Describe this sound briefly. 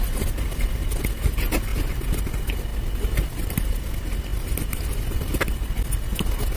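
Pentel Orenz AT mechanical pencil writing on paper: a soft scratching of the lead with small ticks.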